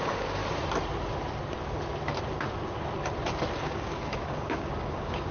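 Steady hum and water wash of a sailing catamaran under way, with a few sharp clicks, two of them louder, near the middle and toward the end.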